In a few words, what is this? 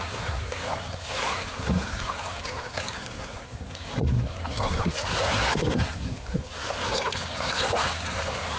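ocean waves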